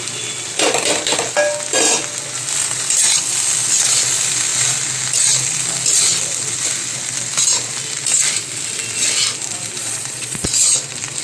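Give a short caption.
Flattened rice (chira) and mixed vegetables frying in a kadai with a steady sizzle, and a flat metal spatula scraping and knocking against the pan again and again as the mixture is stirred.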